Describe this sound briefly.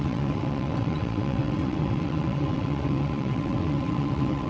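Farm machine's engine running steadily, heard from inside the cab, with a faint steady whine above the drone and a few light clicks.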